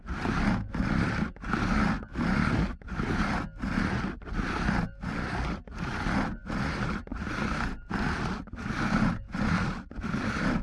Forest Garden, UK - 2-person crosscut
2 June, 19:58